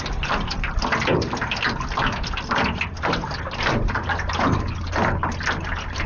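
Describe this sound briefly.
Water slapping and splashing irregularly against the aluminium hull of a Grumman Eagle 15 canoe under sail through small waves, over a steady low rumble.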